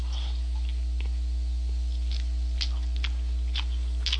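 A man chewing a Double Quarter Pounder with Cheese burger close to the microphone: scattered short wet mouth clicks and smacks. Under them runs a loud, steady electrical mains hum.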